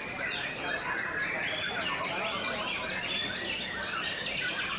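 Several caged white-rumped shamas (murai batu) singing at once: dense, overlapping whistled phrases and chatter, with a fast trill of repeated notes near the end.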